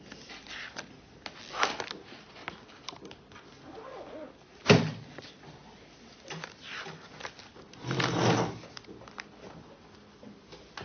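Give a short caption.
Pages of a large spiral-bound sketchbook being turned and handled: several papery swishes.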